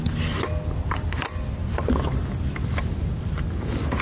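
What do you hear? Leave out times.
Clicks and clatter of a 37 mm launcher being handled and front-loaded with a 3D-printed projectile.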